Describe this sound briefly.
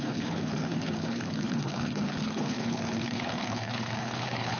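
Mini modified pulling tractor's supercharged engine running hard and loud through open headers under load, its pitch wavering up and down as the revs shift.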